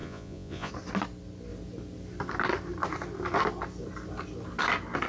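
Handling noises: a clear plastic bag rustling and crinkling, with scattered clicks, and a louder rustle about five seconds in.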